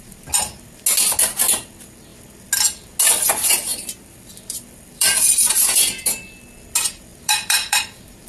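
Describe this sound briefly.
Metal slotted spatulas clinking and scraping against a round steel griddle and a tray as charred onions, scallions and chiles are lifted off: many sharp clinks in irregular runs.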